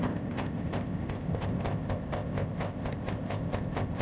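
Baby Lock Crescendo computerized sewing machine stitching a straight seam at an even speed: a rapid, steady beat of needle strokes over a faint motor hum.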